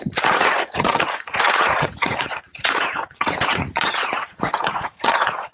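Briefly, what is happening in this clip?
Crunching and scraping of touring skis and poles on firm, groomed snow as a skier climbs.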